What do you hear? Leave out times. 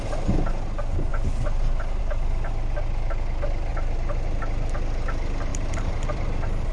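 A Scania R450's 13-litre straight-six diesel idling steadily.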